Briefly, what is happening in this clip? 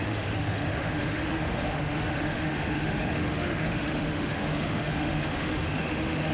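Loaded double-stack intermodal well cars rolling past close by: a steady noise of steel wheels running on the rails.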